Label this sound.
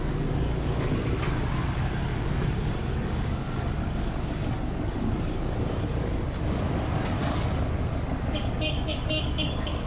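traffic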